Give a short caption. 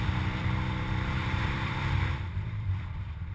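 BMW R80RT's air-cooled boxer twin pulling away and accelerating up through the gears.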